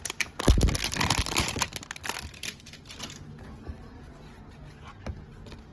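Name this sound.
plastic wrap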